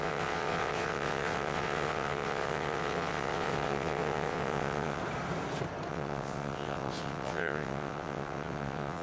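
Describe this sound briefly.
Road and engine noise inside a car at highway speed.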